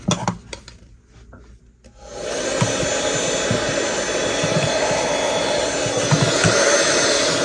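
A few light clicks and knocks, then a handheld mini vacuum switched on about two seconds in. Its small motor spins up quickly and runs with a steady whirring hum while the nozzle sucks lint from around the sewing machine's needle plate.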